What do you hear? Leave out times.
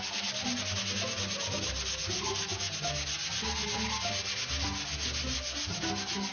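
Small hand sanding block rubbed back and forth over cured Bondo body filler on a car's quarter panel, feathering out a high spot.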